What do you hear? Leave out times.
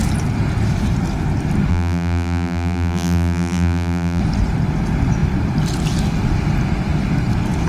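Steady, distant low rumble of a cargo barge convoy's diesel engine passing on the river, with a few faint brief clicks.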